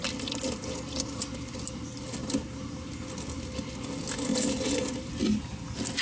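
Scattered light clicks and taps as a box turtle eats a red worm on aquarium gravel, the small stones shifting under it. There is a cluster of taps about four and a half seconds in and the loudest tap about five and a half seconds in, over a faint steady hum.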